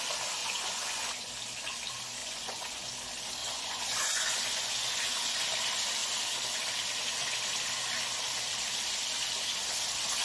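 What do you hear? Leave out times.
Tilapia pieces frying in hot oil in a wok.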